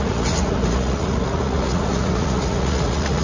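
Steady low mechanical hum, with faint rustling as hands handle a cloth pouch.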